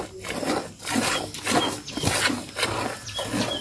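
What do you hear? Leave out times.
Hand milking a cow into a steel pail.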